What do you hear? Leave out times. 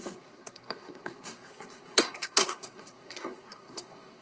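Small clicks, taps and scrapes of computer parts being handled and unscrewed, a hand screwdriver working the screws of a graphics card.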